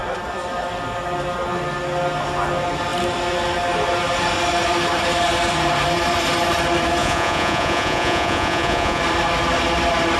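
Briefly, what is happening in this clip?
Class 395 Javelin electric multiple unit passing fast through the station without stopping.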